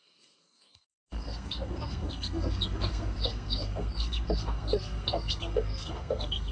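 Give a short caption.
Hens clucking now and then.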